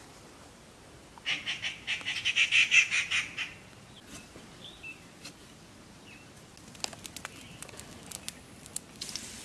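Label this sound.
bird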